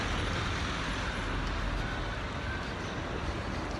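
Steady street traffic noise: a continuous low rumble of passing road vehicles.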